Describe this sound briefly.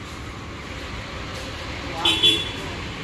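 Steady street traffic rumble.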